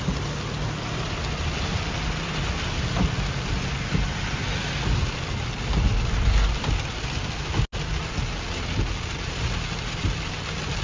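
Rain on a moving car and its tyres hissing on the wet road, over the car's steady low hum. A deep low rumble swells about five and a half seconds in, and the sound cuts out for an instant about seven and a half seconds in.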